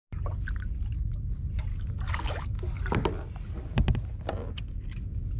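Silence for the first moment, then wind rumbling on the camera microphone over water moving around a kayak, with several sharp knocks and clatters of gear against the kayak; the loudest knocks come a little past halfway.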